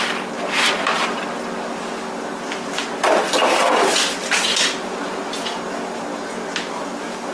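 Sliced andouille sausage tipped off a flexible plastic cutting board onto a metal sheet pan, with short clatters and knocks at the start and a cluster of them about two and a half to four and a half seconds in. A steady low hum sits underneath.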